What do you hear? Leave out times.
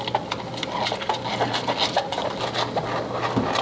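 Bottle brush scrubbing the soapy inside of a silicone cup: quick, repeated scratchy strokes of the bristles against the cup wall.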